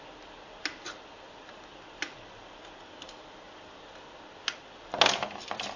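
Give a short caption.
Scattered sharp metallic clicks and snips of small hand tools working component leads on a circuit board.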